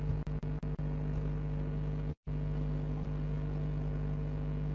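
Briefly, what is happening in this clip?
Steady mechanical drone coming through a voice-chat microphone, which the listeners guess is a septic-tank vacuum truck pumping.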